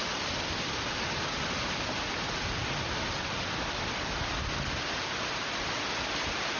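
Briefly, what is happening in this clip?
Steady hiss of outdoor background noise.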